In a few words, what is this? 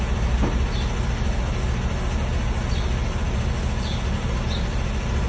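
traffic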